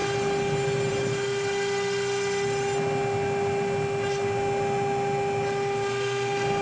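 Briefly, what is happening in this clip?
Spindle motors of a double-head CNC router running with a steady whine, over a shifting lower rumble from the machine at work.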